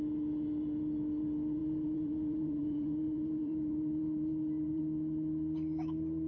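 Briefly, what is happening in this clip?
Boeing 737 heard from inside the cabin on the ground: a loud steady whining hum over a low drone, rising slowly in pitch.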